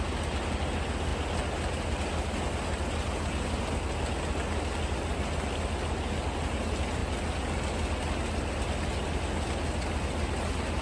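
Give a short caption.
Rushing floodwater: a loud, unchanging rush with a deep rumble beneath it.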